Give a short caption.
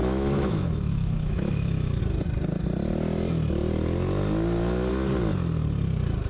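Hero Honda motorcycle's single-cylinder four-stroke engine running loud through an M4 aftermarket exhaust with the dB killer removed. It revs up and drops back repeatedly as the bike is ridden.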